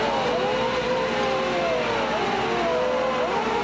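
Steel sector gate of the New Bedford hurricane barrier moving through the water: overlapping whining squeals that keep sliding up and down in pitch over a steady rushing noise.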